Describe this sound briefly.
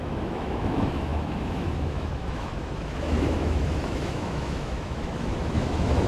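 Sea water washing and splashing in swells, with wind buffeting the microphone.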